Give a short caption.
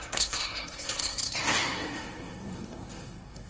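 Metal clinking and rattling.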